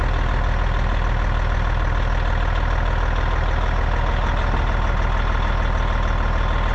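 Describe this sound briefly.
Caterpillar diesel engine of a 2003 Kenworth T800 dump truck idling steadily.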